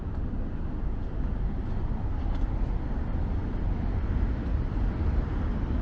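Street traffic: cars and vans passing at an intersection, a steady hum with a constant low rumble underneath.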